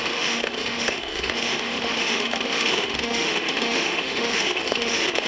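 Belt-driven workshop machinery running: a steady hum under a dense clatter of belts and pulleys, with frequent small clicks.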